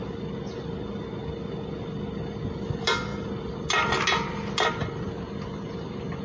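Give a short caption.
Air-conditioning system running with a steady hum, its compressor not ramping up. Sharp ringing clicks cut across it.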